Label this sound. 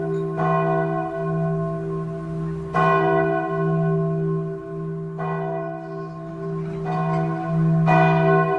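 church bell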